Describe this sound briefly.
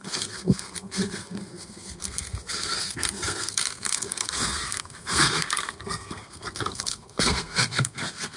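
White birch bark being pried and peeled off a log with a flat wooden tool: irregular crackling and tearing as the bark sheet comes away from the wood.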